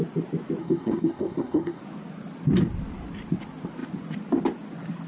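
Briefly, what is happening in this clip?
Hand tool working on a bare 350 short block on an engine stand.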